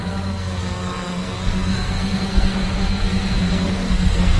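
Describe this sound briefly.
Quadcopter's electric motors and propellers buzzing in flight.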